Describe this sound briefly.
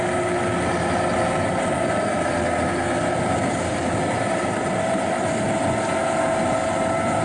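Kubota DC-93 combine harvester's diesel engine running steadily as the crawler works through sticky mud, with a steady whine from its drive and threshing gear over the engine.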